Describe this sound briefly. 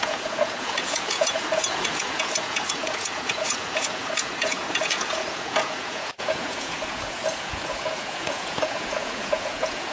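River water trickling and flowing.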